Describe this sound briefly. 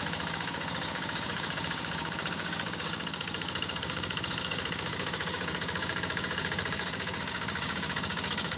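Kubota single-cylinder diesel of a Quick G1000 Boxer hand tractor, fitted with a very long exhaust pipe, running steadily with a knocking beat while it pulls through paddy mud.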